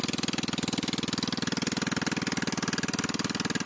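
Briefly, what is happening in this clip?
The engine of a homemade tracked crop-spraying machine running steadily, with a hiss of spray from its boom nozzles.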